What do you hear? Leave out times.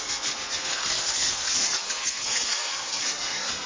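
Strips of blue masking tape being torn and rubbed down by hand onto thin sheets of wood veneer: a continuous dry, crackling friction with many small clicks.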